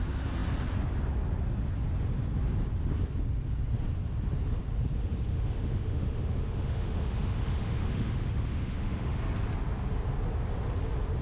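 Wind rushing over a roof-mounted GoPro Hero 8 action camera's microphone on a moving Tesla Model X, with road and tyre noise underneath. A steady low rumble, with a brief brighter gust about half a second in.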